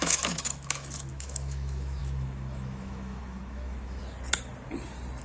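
Bamboo skewers and metal cutters rattling and clinking in a plastic tray as they are picked up, then two sharp snips about a second apart near the end as the pointed tip of a skewer is cut off.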